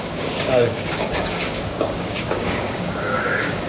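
A man's short call of 'aa' to a buffalo about a second in, over the steady background noise of a buffalo shed, with faint animal sounds.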